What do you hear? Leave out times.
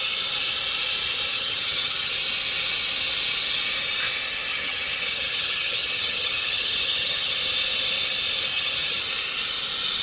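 Powder-coating gun spraying: a steady, loud hiss of compressed air carrying the powder.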